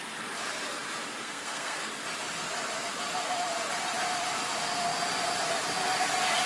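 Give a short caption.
Model railway locomotive's small electric motor whining, its wheels and the wagons it hauls running on the track.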